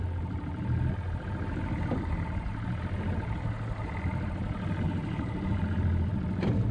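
Tohatsu outboard motor idling steadily under the boat, a low hum with a thin steady whine above it. A few short knocks come near the end.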